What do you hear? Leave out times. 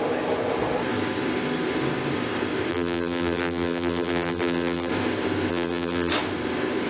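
Mechanically driven riveting hammer pounding rapidly and continuously on hot steel rivets.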